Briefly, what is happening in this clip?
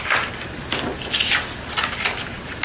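Paper and card being handled and set down on a cutting mat: soft rustles and scattered light taps and clicks.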